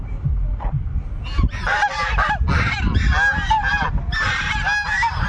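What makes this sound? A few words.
goose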